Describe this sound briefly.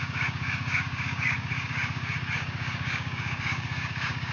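A small engine running steadily.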